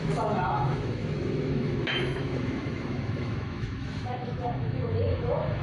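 A single sharp clink of a hard object with a short ringing tone, about two seconds in, amid quiet voices.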